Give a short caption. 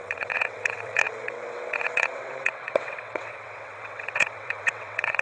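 Open-top car driving at speed, its engine pitch rising as it accelerates.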